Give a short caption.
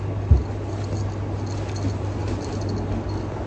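Steady low hum.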